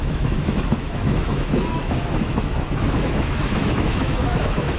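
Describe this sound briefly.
Passenger train running, heard from aboard: a steady rumble of wheels on the rails.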